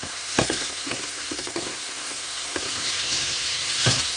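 Sliced mushrooms and onion sizzling in a hot oiled frying pan while a plastic slotted spatula stirs them, with several scrapes of the spatula against the pan, the loudest near the end.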